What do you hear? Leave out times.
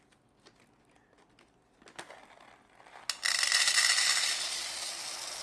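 Medium-roast robusta coffee beans poured from a foil bag into a bowl. A few faint clicks come first.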